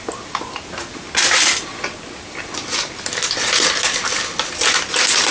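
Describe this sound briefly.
Chocolate bar wrapper crinkling in the hands, in several short rustling bursts.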